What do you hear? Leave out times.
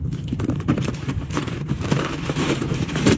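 Bathroom cleaning and handling sounds: several stretches of scraping and rubbing noise, with clicks and knocks of items being handled in between.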